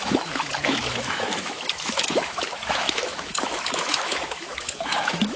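Water splashing irregularly, a hooked rainbow trout thrashing at the surface as it is brought in and landed.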